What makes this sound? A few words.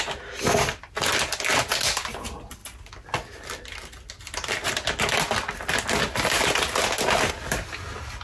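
plastic bag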